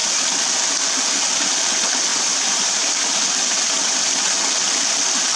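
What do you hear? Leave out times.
Small waterfall pouring in thin streams off a rock overhang and splashing onto a shallow pool and wet ground below: a steady, even hiss of falling water.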